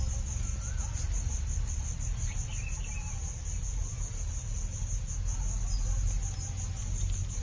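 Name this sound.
cricket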